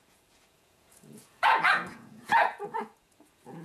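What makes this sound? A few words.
dog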